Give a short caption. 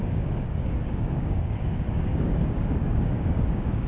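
Steady low rumble of wind buffeting a GoPro's microphone while riding a bicycle, mixed with the road noise of the tyres on asphalt.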